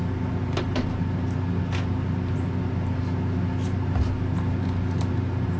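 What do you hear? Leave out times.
Steady mechanical hum holding a few fixed low pitches, with scattered light clicks from wires being handled.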